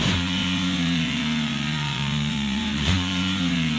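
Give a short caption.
Ducati Multistrada 1260's L-twin engine through a Zard stainless-steel slip-on exhaust, being revved.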